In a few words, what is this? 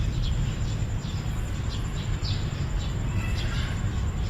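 birds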